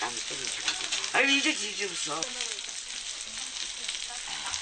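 Oil sizzling steadily on a flat griddle as dongeurang-ttaeng (small Korean meat-and-vegetable patties) and mung bean pancakes fry. Short bits of voice come in over it, loudest about one and a half seconds in.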